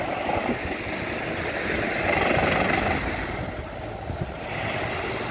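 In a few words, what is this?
motorcycle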